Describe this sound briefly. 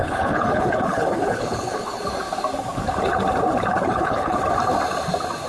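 Scuba divers breathing through their regulators underwater.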